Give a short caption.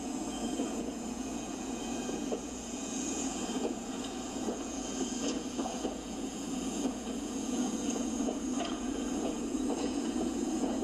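HO scale model North Shore Line Electroliner trainset running along the track, a steady rolling rumble with many small rapid clicks from the wheels on the rails.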